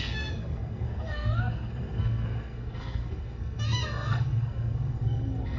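Red-tailed black cockatoo calling: short rising calls repeated every second or so, the loudest at the start and about three and a half seconds in, over a steady low hum.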